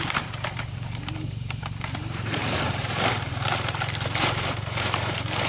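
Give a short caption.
Dried palm leaves crackling and rustling as they are handled, bundled and folded into thatch, with many sharp, irregular crackles.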